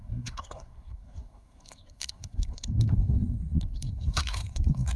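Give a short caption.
Close-miked chewing and biting.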